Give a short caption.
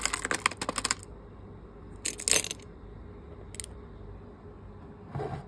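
Small corked glass vials clinking and rattling against each other as they are dropped and handled in a bowl.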